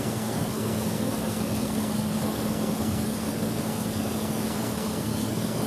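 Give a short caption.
John Deere 9500 combine with a 920 header running while harvesting soybeans: a loud, steady machine noise with a constant low hum that does not change.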